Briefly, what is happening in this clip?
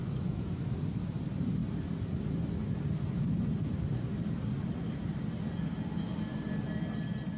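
A lashup of several Grand Trunk diesel-electric road locomotives hauling a long freight train, their engines making a steady low rumble as the train approaches.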